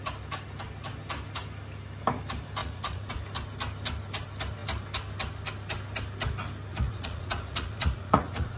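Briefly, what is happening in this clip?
Chef's knife chopping fresh parsley and coriander on a wooden cutting board.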